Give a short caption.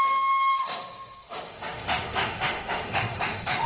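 Sound system of an MTH O-scale EST Class 241A steam locomotive model blowing its steam whistle in one long, steady note over a regular chuff.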